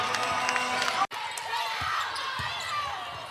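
Live game sound from a basketball arena: a basketball bouncing on the hardwood court over a background of crowd voices. The sound cuts off abruptly for an instant about a second in at an edit, then the same court ambience resumes.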